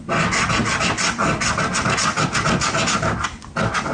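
A coin scraping the coating off a lottery scratch-off ticket in quick back-and-forth strokes, several a second, starting about a quarter second in with a short pause near the end.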